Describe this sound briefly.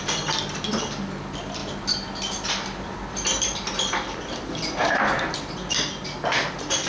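Wooden lace bobbins clicking and clattering against one another as several lacemakers work bobbin lace on their pillows.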